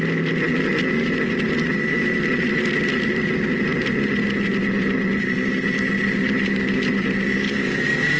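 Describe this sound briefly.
Motorcycle engine running under way through a series of bends, its pitch rising and falling several times as the rider accelerates and eases off. A steady high whine and a rush of noise run under it.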